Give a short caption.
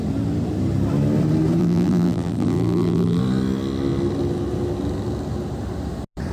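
Busy city street traffic, with one vehicle's engine accelerating past.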